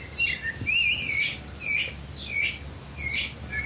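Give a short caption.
Songbirds singing and chirping.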